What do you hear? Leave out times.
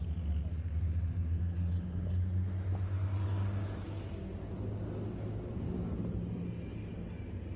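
Road traffic: a steady low engine drone from a motor vehicle on the move, with the noise of surrounding cars.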